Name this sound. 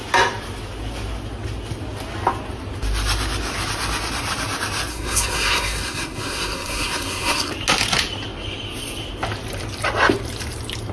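spoon on bowl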